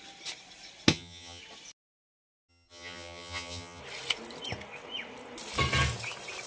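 A single sharp knock about half a second in. Then water poured from a steel tumbler splashes and drips on a wet stone grinding slab, and near the end garlic cloves tipped from a steel bowl clatter onto the stone.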